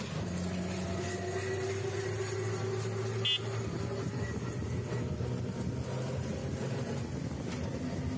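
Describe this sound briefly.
Engine and road noise of a motor vehicle heard from on board while it drives along, the engine note rising and falling with speed over a steady rush of wind and tyres.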